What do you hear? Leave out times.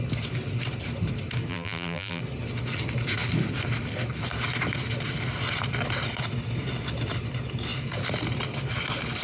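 Blue origami paper being folded and creased by hand: irregular crisp crackles and rustles of the paper, over a low steady hum.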